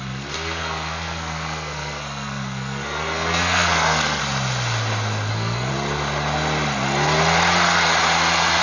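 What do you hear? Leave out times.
Polaris RZR side-by-side's engine running through a series of muddy whoops, its note dipping and climbing again and again as the throttle comes off and back on over each bump.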